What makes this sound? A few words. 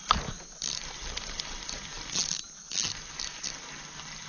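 insects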